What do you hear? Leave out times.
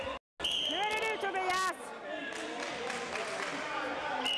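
People talking and calling out in a large sports hall, with a few short, high squeaks scattered through.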